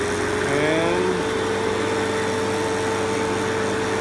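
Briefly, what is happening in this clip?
Fieldpiece MR45 refrigerant recovery machine starting up.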